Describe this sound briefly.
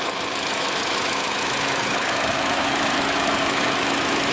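2016 Nissan Versa's 1.6-litre four-cylinder engine idling with its belt-driven air-conditioning compressor engaged. It gives a steady running sound with a constant hum, heard close to the compressor pulley. This is a healthy compressor on a nearly new car, operating as it should.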